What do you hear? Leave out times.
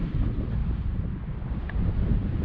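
Wind from a paraglider's airspeed buffeting a GoPro action camera's microphone: loud, steady rushing noise, heaviest in the low end, swelling and easing in gusts.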